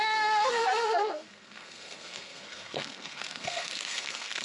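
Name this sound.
goat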